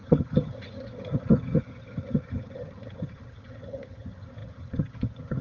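Mountain bike knocking and rattling over rough ground in irregular thumps, over a faint steady hum.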